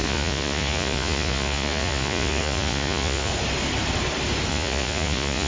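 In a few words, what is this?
cylinder liner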